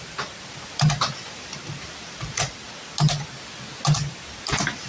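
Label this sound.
laptop keyboard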